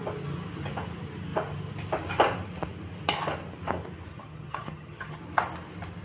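A wooden spatula stirs and scrapes mashed potato filling around a nonstick pan, knocking against the pan in irregular strokes, about one or two a second, over a steady low hum.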